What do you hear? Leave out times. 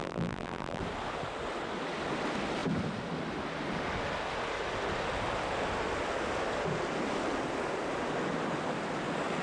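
Whitewater rushing steadily around an open canoe running class II rapids in a brook.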